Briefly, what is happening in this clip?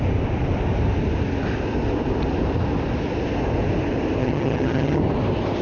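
Heavy surf breaking and churning against the rocks at the foot of a sea cliff, mixed with wind on the microphone.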